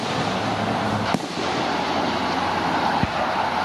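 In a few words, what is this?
fireworks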